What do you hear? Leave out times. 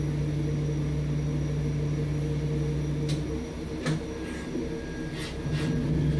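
Steady low mechanical drone of pushback machinery at an Airbus A350's nose gear, a constant hum with overtones.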